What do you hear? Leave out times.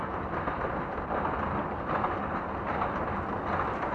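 Steady rumbling machinery noise of the Métro, even in level with faint scattered ticks.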